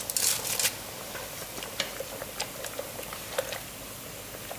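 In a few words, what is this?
boiling water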